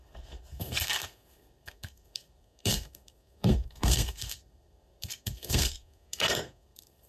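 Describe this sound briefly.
Small plastic pick chipping and scraping into a crumbly yellow 'GOLD' bar block, which cracks and crumbles onto a paper plate.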